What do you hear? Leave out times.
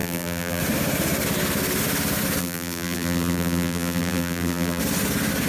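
A small engine running steadily at an even speed, with a rapid low pulse.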